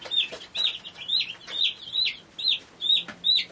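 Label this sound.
chick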